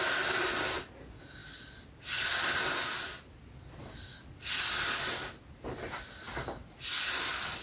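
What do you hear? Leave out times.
Four long breaths blown by mouth into the valve of an Intex Wave Rider GP500 inflatable jet ski, reinflating its base chamber, which had lost some pressure.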